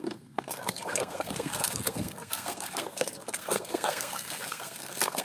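Muddy water sloshing and splashing in a tub as a plastic toy is swished through it by hand, with irregular small splashes and drips.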